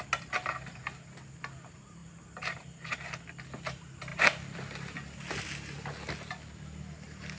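Oil palm pruning pole (egrek, a sickle on a long pole) working at frond bases high in the crown: scattered sharp clicks and scraping rustles, the loudest about four seconds in.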